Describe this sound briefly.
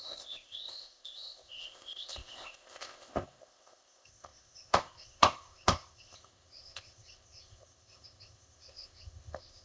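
Small birds singing repeated short chirping phrases over a steady high insect-like whine.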